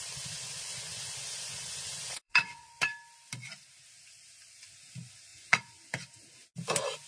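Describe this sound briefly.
A wooden ladle stirs and knocks against a metal pan, each knock giving a short metallic ring, while chopped ginger, green chillies, curry leaves and dried red chillies fry in oil.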